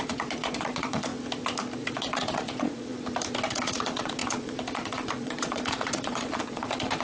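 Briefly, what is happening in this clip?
Typing on a computer keyboard.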